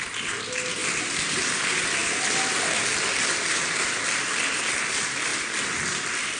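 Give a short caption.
Concert audience applauding.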